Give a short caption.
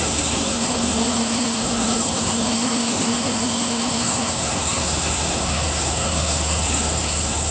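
Baker Products Model 3665D band sawmill running steadily as its band blade cuts lengthwise through a long cedar log.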